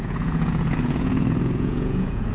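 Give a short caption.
Motorcycle engine running under way, heard from on the bike with wind noise, its pitch rising and falling with the throttle.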